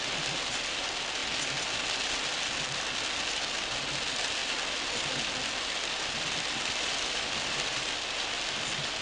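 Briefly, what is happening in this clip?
Heavy rain falling steadily on a car's windscreen and roof, heard from inside the car, with a faint low pulsing underneath.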